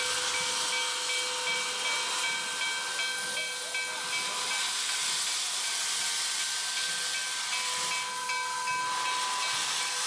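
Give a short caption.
Steam hissing steadily and loudly from the open cylinder cocks of Nickel Plate Road 765, a 1944 Lima-built 2-8-4 Berkshire steam locomotive.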